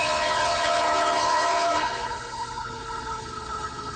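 A passing vehicle's horn sounds a held chord of several tones. It is loudest in the first two seconds, then sinks slowly in pitch and fades as it moves away.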